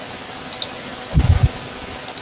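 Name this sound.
computer mouse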